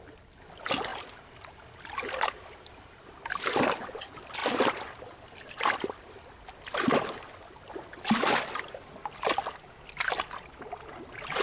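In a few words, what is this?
water splashing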